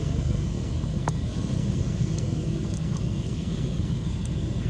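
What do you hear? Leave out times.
Steady low motor-vehicle rumble of nearby traffic.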